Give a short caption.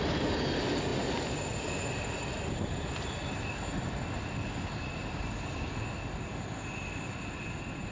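Empty freight gondola cars of a unit train rolling past close by: a steady, loud rumble of steel wheels on rail.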